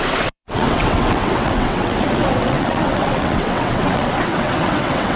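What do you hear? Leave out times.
Azusa River, a fast-flowing mountain river, rushing steadily over stony rapids.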